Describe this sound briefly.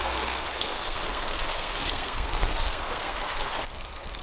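Stream water running, a steady rushing and trickling noise.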